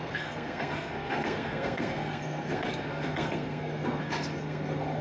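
Indian Railways passenger coaches rolling slowly along the track, their wheels giving irregular clacks over the rail joints above a steady rumble and a constant low hum.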